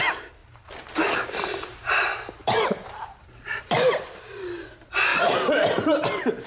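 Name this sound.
man coughing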